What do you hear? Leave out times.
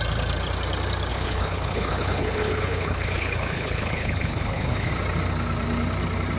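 Diesel engines running steadily: a Powertrac tractor pulling a trailer loaded with soil, with a JCB backhoe loader's engine running alongside.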